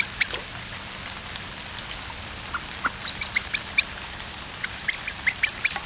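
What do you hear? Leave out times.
A Eurasian blackbird bathing in a birdbath, splashing and flapping its wings in the water, over a steady hiss of light rain.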